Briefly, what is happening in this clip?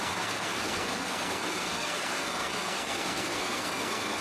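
Many robot vacuum cleaners running at once, a steady whirring of motors and suction with a few faint whines mixed in.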